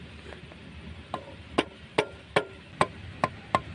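A plastic-headed mallet tapping a new rubber oil seal into a gearbox housing bore, seating it evenly. A couple of faint taps come first, then about seven sharp, evenly spaced knocks, roughly two and a half a second, each with a short ring.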